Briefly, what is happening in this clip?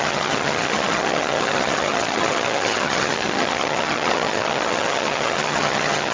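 Freestyle swimmers splashing down their lanes in an indoor pool: a loud, steady wash of water noise from kicking and arm strokes.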